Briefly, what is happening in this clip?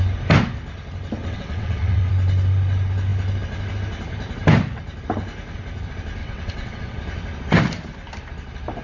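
Garage demolition.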